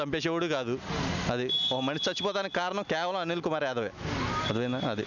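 A man talking in Telugu into a close microphone, with a short high steady beep sounding twice, about a second in and again near the end.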